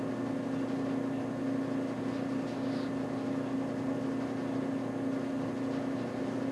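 Steady low machine hum, one constant tone over a faint even noise.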